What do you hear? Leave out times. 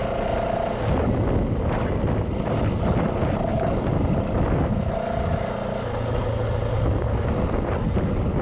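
Yamaha 450 dirt bike's single-cylinder four-stroke engine running while riding, its pitch rising and falling with the throttle.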